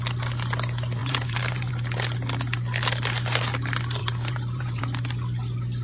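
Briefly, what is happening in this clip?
Plastic bags of water crinkling and the water in them sloshing as bagged coral frags are handled and lifted out of a styrofoam shipping box, with scattered small clicks and crackles. A steady low hum runs underneath.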